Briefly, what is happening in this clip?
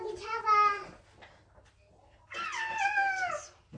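Two toddlers squealing and babbling in high voices.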